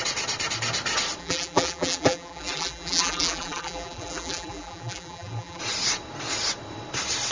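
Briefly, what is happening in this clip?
Felt-tip marker drawn across paper: short scratchy strokes and squeaks as ink lines are laid down.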